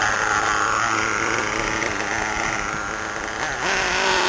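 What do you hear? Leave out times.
Radio-controlled nitro truck's small glow-fuel engine running at a high pitch, revving up in repeated rising bursts as it accelerates.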